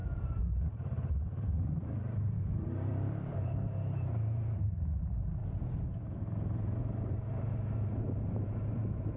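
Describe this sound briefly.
Motorcycle engine running under way, its pitch rising and falling several times as the rider accelerates and eases off.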